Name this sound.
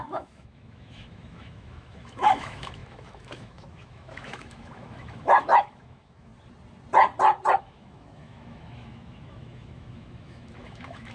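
dog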